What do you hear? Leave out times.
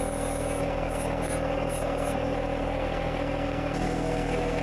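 A John Deere 1025R compact tractor's three-cylinder diesel engine running steadily at a fixed speed.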